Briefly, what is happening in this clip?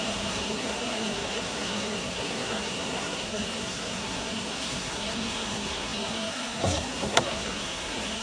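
Steady hum with a few fixed tones, broken by short metallic clinks of wrenches and a socket being handled and fitted onto an alternator's freewheel pulley.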